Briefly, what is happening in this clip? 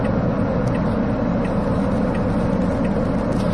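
Steady noise of a running vehicle: a constant low hum with a higher drone above it, unchanging in level.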